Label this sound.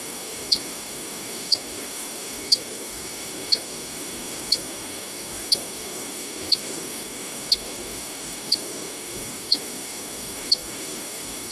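clock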